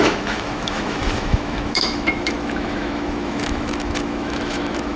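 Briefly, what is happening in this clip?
Light metallic clicks and clinks as an outside micrometer is handled and closed onto a copper part on a stopped lathe, over a faint steady hum.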